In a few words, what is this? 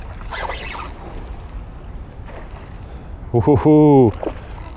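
fishing reel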